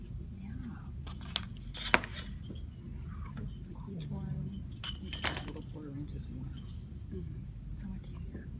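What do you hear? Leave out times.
A few sharp clicks and taps of a pencil and a metal ruler being handled on a cutting mat while binder's board is measured and marked.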